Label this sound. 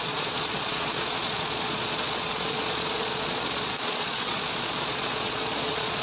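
machinery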